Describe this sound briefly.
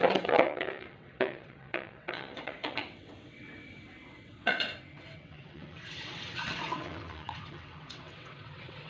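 Dishes being washed by hand at a kitchen sink: tap water running in two spells while hands scrub a plastic bowl, with repeated clatters and knocks of dishes.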